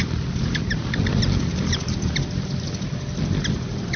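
Hummingbirds at a feeder: a rapid scatter of short, high, squeaky chips and chitters over a low whirring hum of hovering wingbeats, with a brief buzzy burst right at the start.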